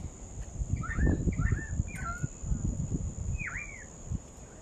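A bird gives four short chirping calls that swoop down and back up in pitch: three in quick succession, then one more a couple of seconds later. They sound over a steady high insect trill, with low rumbling noise underneath that is loudest around the first calls and stops shortly before the end.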